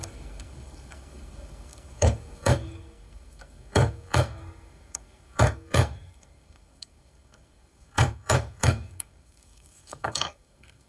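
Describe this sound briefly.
A hammer strikes a steel punch held on a small rusted lighter part that sits on a steel anvil block.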